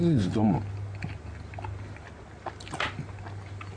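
A man eating: two short falling vocal hums near the start, then chewing with a few sharp wet mouth clicks, the loudest about three seconds in.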